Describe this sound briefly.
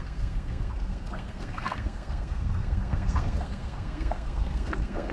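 Fast river current rushing and splashing against a kayak's hull as it floats through a riffle, with a low rumble underneath.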